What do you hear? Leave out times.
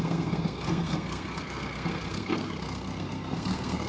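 Diesel engine of a JCB backhoe loader running under work, swelling louder a few times as it is revved.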